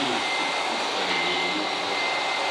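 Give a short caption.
Radio-controlled Komatsu hydraulic excavator model with its hydraulic pump running as the boom and bucket work.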